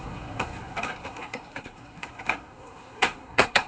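Hard plastic clicks and taps as a white plastic part is handled and pushed into an opening in an inkjet printer's body, ending with three sharp clicks near the end as it snaps into place.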